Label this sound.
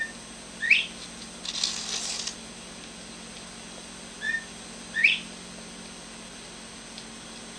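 bird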